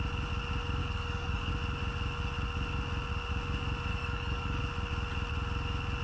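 Arctic Cat Wildcat Trail 700 side-by-side's engine idling steadily, heard from inside the cab.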